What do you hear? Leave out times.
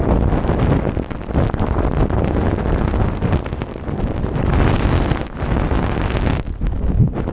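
An ear-cleaning stick rubbing and scraping against the ear of an ASMR microphone, a close, muffled rumbling and swishing that swells and fades in irregular strokes.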